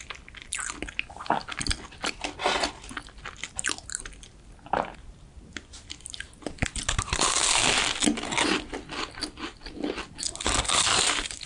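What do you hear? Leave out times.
Close-miked chewing of a mouthful of pastry: a run of small crunchy clicks, wet mouth sounds and lip smacks.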